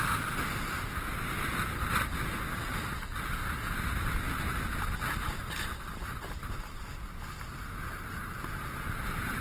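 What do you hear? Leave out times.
A snowboard sliding and carving down packed snow, a steady rushing scrape, with wind rushing over the microphone.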